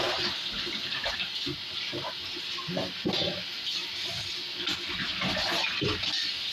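Kitchen tap running into a sink in a steady hiss, with a few sharp clinks as mussels are handled in a bowl.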